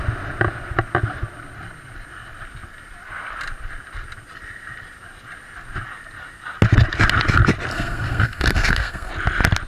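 Mountain bike tyres rolling over loose gravel, with clicks and rattles from the bike. From about six and a half seconds in come louder knocks and rumbling on the microphone as the bike comes to a stop.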